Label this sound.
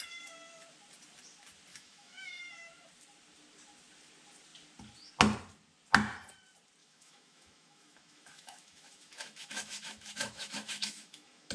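knife chopping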